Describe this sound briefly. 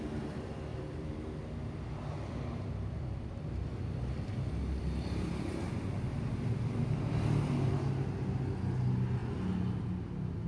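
Road traffic: a steady rumble of motor vehicle engines that swells and fades as vehicles pass.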